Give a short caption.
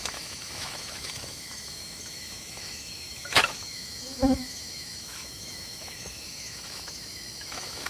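Night insects, crickets among them, chirring steadily at a high pitch.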